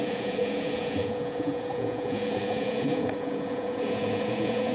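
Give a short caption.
Electric thrusters of an underwater ROV running, heard through the water as a steady whir with a constant hum, rising and falling a little in loudness as the vehicle manoeuvres.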